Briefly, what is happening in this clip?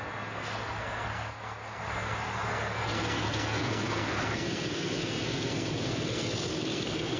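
British diesel trains sounding their two-tone horns in turn, with short high and low blasts spread through, over the steady noise of the trains running past.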